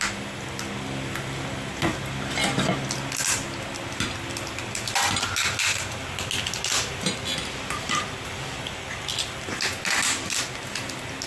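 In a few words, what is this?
lobster shell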